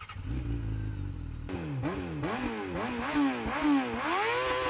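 Motorcycle engine running low at first, then revving up and dropping back several times in quick succession before climbing in one longer rising pull near the end.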